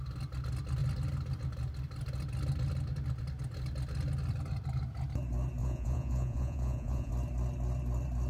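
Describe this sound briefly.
Ford 5.0 (302) small-block V8s in Fox-body Mustangs idling at the tailpipe, one car after another, each with a steady, pulsing low exhaust rumble.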